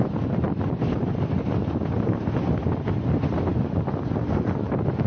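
Steady wind buffeting the microphone of a camera held out of a moving train, over the low running rumble of the train.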